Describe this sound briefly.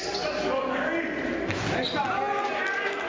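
A basketball bouncing on a gym floor as it is dribbled, with short high sneaker squeaks and players' voices, all echoing in a large hall.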